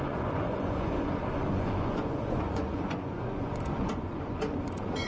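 Heavy diesel machinery working: an excavator loading earth into a dump truck, its engine running steadily with scattered knocks. A brief high tone sounds a little past four and a half seconds in.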